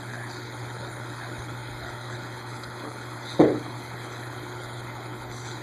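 Steady low electrical hum of running aquarium equipment, with one sharp knock about three and a half seconds in.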